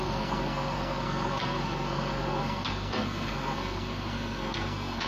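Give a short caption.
JCB backhoe loader's diesel engine running steadily as it digs.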